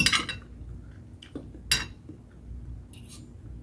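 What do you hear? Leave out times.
Spoon and fork clinking and scraping against a plate while eating, a handful of separate clinks.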